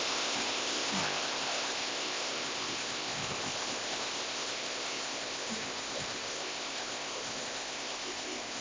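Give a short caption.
Waterfall: water streaming down a moss-covered rock face, a steady even rush with no breaks.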